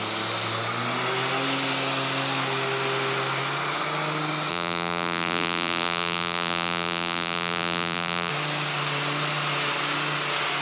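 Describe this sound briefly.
3M 6-inch random orbital air sander running on a solid surface countertop.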